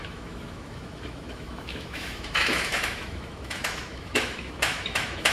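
A person chewing a large mouthful of double chalupa with a crispy fried shell, with soft crunching and several sharp crunches in the last second and a half.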